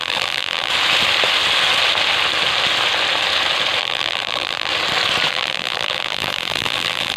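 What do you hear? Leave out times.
Small turmeric-coated fish frying in hot oil in a wok: a loud, dense sizzle full of crackling and spitting.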